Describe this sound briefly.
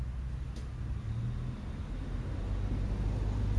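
Cars passing on the street: a steady low engine and tyre rumble.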